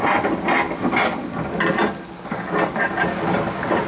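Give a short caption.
Magnetic screwdriver backing out Phillips screws from a microwave's magnetron mount.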